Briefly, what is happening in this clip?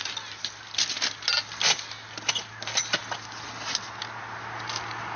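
Irregular clicks and knocks from a worker's boots on railway ballast and his hands on a yellow track-barrier pole, its fittings clattering as he sets it.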